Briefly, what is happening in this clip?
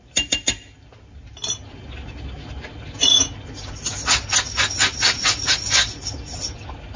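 Wire whisk beating a cream sauce in a stainless steel saucepan.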